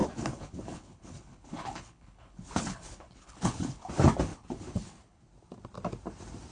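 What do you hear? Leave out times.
Irregular scuffling and scrabbling of a dog's paws and claws on a leather sofa as it lunges at a rooster, in a string of short bursts with quieter gaps between them.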